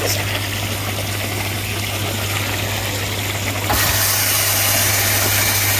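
Koi pond drum filter with water running steadily through it over a low, even hum. About three and a half seconds in, a louder hiss starts suddenly as the drum's cleaning cycle kicks in, its spray flushing the caught debris straight to waste.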